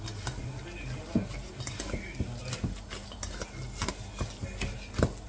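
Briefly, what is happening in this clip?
Metal utensil stirring and scraping a thick semolina and coconut mixture in a stainless steel bowl.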